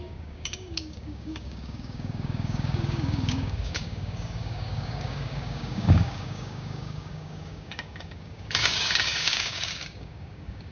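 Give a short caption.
Tools knocking and clattering as they are handled around an electric water pump on a workbench.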